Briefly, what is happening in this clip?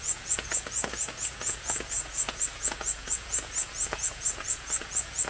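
Forest insects trilling: a fast, even, high-pitched pulsing that runs on unchanged, over a low steady hum.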